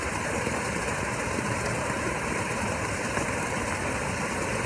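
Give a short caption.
A small motor running with a steady, unbroken hum.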